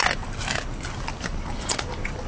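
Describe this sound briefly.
German shepherd mix chewing and crunching raw food from a stainless steel bowl.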